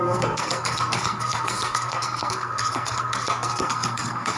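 A deck of tarot cards being shuffled by hand, a quick, irregular run of small clicks and flicks as the cards slap together.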